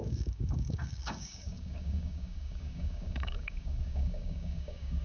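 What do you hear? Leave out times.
Spinning reel being cranked to bring in a fish, with an irregular mechanical clicking.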